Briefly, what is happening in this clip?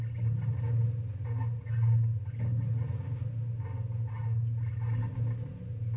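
Ferry's diesel engines droning steadily, heard from on board as a deep, even hum.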